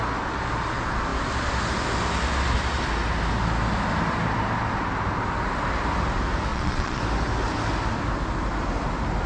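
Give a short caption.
Steady city road traffic: cars, vans and trucks driving past on a wet, slushy road.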